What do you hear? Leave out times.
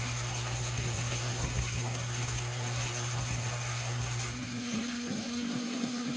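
Metal lathe running steadily, turning brass hex stock as it is faced, filed and sanded.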